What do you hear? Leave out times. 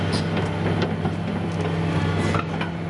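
Komatsu PC400LC-6 excavator's six-cylinder diesel engine running steadily at an even speed.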